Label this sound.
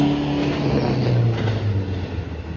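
freight train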